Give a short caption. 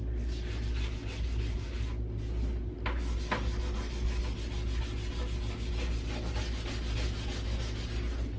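Small scrub brush scouring a kitchen countertop's corners and edges: rapid scratchy back-and-forth strokes with a few brief pauses.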